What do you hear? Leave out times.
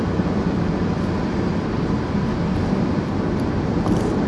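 Steady road and tyre noise with engine hum from a car cruising at highway speed, heard from inside the cabin.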